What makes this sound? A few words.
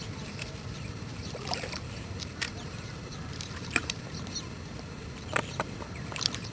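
wading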